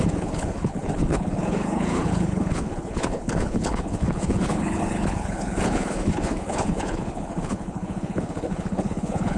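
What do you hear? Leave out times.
Hero HF Deluxe motorcycle's small single-cylinder four-stroke engine running under way over a rough, stony dirt track, its pitch rising and falling with the throttle, with frequent knocks from the bumpy ground.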